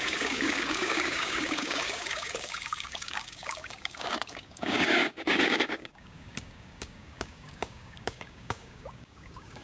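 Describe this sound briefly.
Stream water splashing and sloshing as river snails are swished about in a metal pan in shallow running water, with irregular splashes throughout.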